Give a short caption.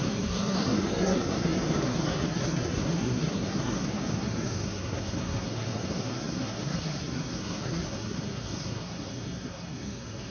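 Steady low outdoor background rumble.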